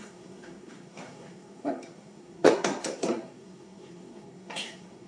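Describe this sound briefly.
Scattered sharp knocks and clinks of eggs being cracked against the edge of a bowl, with bowls and utensils clattering on the counter.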